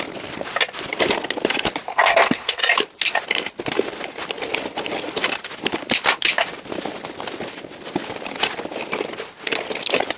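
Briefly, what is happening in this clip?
Insulated electrical wires being bent and routed by hand inside a plastic distribution board: irregular rustling and crinkling with scattered sharp clicks and taps.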